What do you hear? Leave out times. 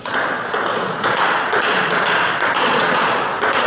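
Table tennis rallies: the ball clicks off the bats and the table in quick back-and-forth strokes.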